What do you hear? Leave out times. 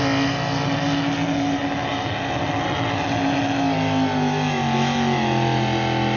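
A limited modified pulling tractor's engine running steadily at the starting line while hooked to the weight-transfer sled.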